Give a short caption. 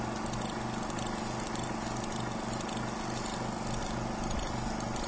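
Title-sequence soundtrack.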